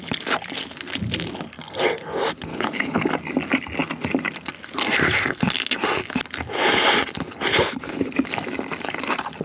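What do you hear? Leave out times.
Close-miked eating sounds: wet chewing and crunching, with bites into a seasoned chicken drumstick and gloved hands handling the food.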